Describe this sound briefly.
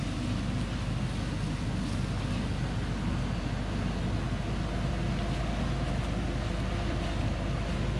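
Diesel engine of a Thaco Forland FC950 4WD truck running steadily under load, hauling a full stack of acacia logs over a muddy forest track, as a low continuous rumble.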